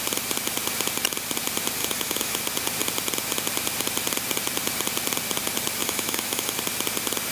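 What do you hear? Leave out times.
Aerobatic plane's piston engine and propeller running at taxi power, heard from inside the closed cockpit as a steady rattling drone.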